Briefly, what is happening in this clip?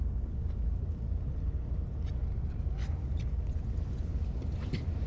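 Steady low rumble on board a fishing boat: its engine running, with wind on the microphone.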